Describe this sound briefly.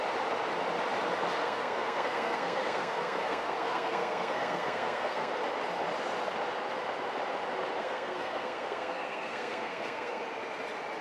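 Several electric trains, among them an E657-series limited express, running over the tracks with steady wheel-on-rail noise and a faint held whine.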